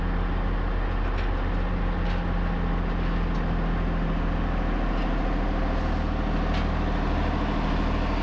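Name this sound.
dump truck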